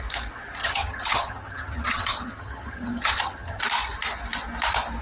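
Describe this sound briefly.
Plastic clicking and clacking of a QiYi & MoFangGe Master Pyraminx as its layers are turned quickly by hand.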